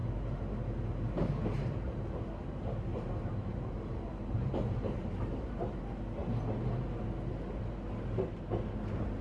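Aoimori Railway train heard from inside the carriage while running: a steady low rumble of wheels on rail, with a few sharp clicks and knocks now and then.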